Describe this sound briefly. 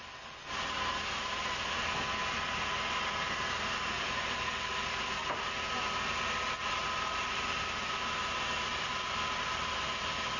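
Sawmill band saw machinery running steadily: a constant mechanical drone with a thin high whine.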